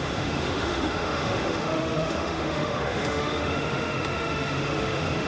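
Radio-controlled Mercedes-Benz tipper truck model driving, its electric drive whining in several tones that dip in pitch about halfway and rise again, over a steady low rumble.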